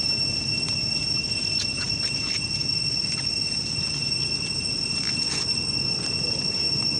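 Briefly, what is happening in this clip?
Steady high-pitched insect drone, one unbroken even tone.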